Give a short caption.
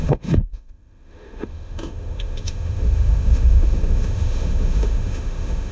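A few sharp clicks of metal hardware being handled while a catch can is fitted in an engine bay.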